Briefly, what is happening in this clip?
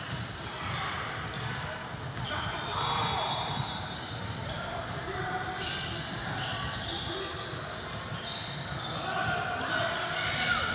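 A basketball being dribbled and bouncing on a gym court during play, with indistinct shouts from players and onlookers, echoing in a large hall.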